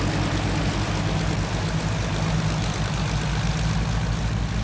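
Avro Shackleton's Rolls-Royce Griffon piston engines running on the ground: a loud, steady drone with a fast, low, even throb.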